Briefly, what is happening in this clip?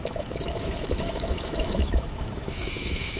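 Scuba diver breathing through a regulator underwater.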